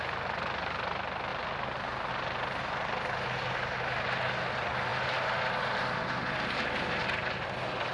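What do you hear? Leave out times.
Helibras HM-1 Panthera (Eurocopter AS565 Panther) military helicopter, turbines and fenestron tail rotor running as it hovers low.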